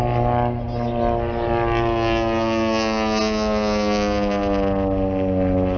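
Propeller airplane flying past, its engine drone sinking slowly and steadily in pitch as it goes by.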